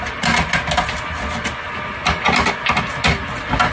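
Screwdriver clicking and tapping at the screw terminals of a Mean Well LRS-350 12 V power supply as the terminal screws are loosened. The light clicks are irregular, about eight of them, and the loudest comes about three seconds in.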